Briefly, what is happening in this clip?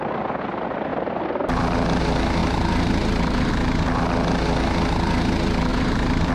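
Helicopter running at a mountain helipad, its turbine and rotor making a steady drone.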